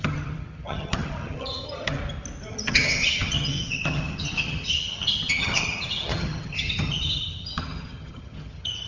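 A basketball bouncing on a hardwood gym floor during play, with many sharp bounces, sneakers squeaking on the court and players calling out.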